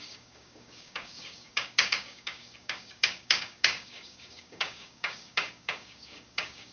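Chalk writing on a blackboard: a quick, irregular run of sharp taps and short scrapes as the letters are formed, about two a second, with a short pause a little after the middle.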